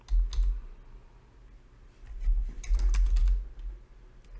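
Computer keyboard keystrokes, each with a dull thump: two about a third of a second in, then a quick run of several keys near the middle.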